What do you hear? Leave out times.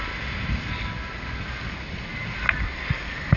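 Snow scraping and hissing under a rider sliding downhill, with wind rushing over the microphone.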